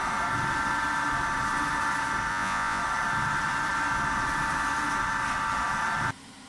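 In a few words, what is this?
machining center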